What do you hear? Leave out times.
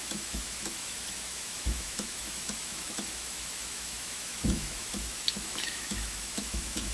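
Irregular light knocks and clicks as an opened aircraft turn-and-slip indicator, its metal frame and gyro mechanism, is handled and moved.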